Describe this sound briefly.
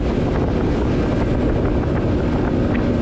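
Outboard motor running steadily at speed while the boat tows an inflatable tube, with rushing water and wind on the microphone.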